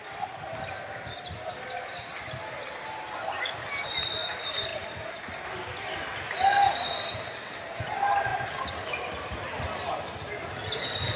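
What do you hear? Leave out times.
Basketball bouncing on a hardwood gym floor during a game, with indistinct shouts of players and spectators in a large hall.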